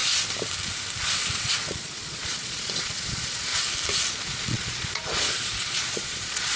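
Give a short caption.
Chopped vegetables sizzling as they fry in a metal wok, stirred with a metal spatula that clicks and scrapes against the pan.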